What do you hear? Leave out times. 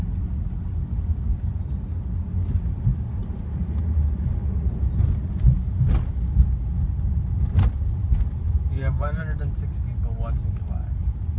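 Car driving in slow city traffic, heard from inside the cabin: a steady low rumble of engine and tyre noise, with a few faint scattered clicks.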